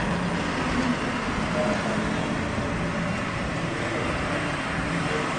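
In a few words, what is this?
reversing vehicle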